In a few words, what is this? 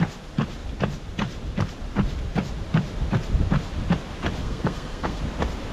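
footsteps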